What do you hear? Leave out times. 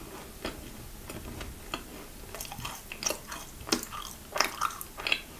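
Close-miked chewing and biting of a macaron.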